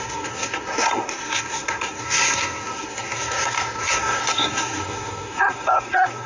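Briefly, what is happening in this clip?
Touch-tone beeps from a cordless phone's keypad as a number is dialled.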